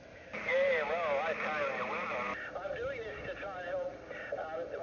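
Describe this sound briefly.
Single-sideband voice traffic received on the 40 m band through a Yaesu FT-817's speaker: thin, narrow voices over a hiss of band noise.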